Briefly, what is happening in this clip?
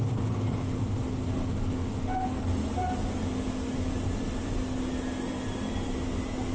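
Siemens S200 light rail vehicle running, heard from inside the car: a steady rumble of wheels on the track with a constant hum, and a faint whine from its IGBT-VVVF traction motors gliding in pitch.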